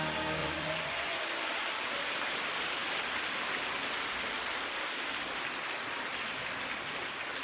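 The orchestra's final held chord cuts off about half a second in. The audience breaks into steady applause, a dense even clapping that carries on.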